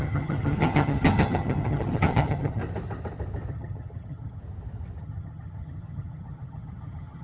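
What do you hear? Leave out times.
NJ Transit ALP-46A electric locomotive's horn sounding a chord.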